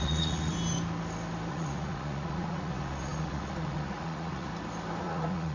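A steady low hum over a faint rumbling hiss, easing slightly in the first couple of seconds and then holding even.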